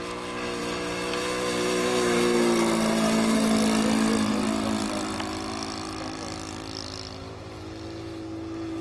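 Radio-controlled scale model aeroplane engine flying past: it grows louder, peaks about two and a half seconds in and drops in pitch as it goes by, then settles to a quieter steady drone.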